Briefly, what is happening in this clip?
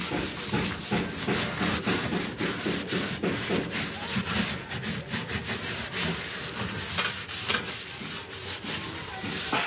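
Scouring sponge scrubbing a soapy gas cooker top: a continuous scratchy rubbing made of many quick back-and-forth strokes.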